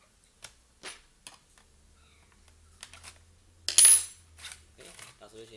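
Laptop DVD drive being slid out of its bay: light clicks and scrapes of plastic and metal, with one sharp metallic clink that rings briefly about three and a half seconds in.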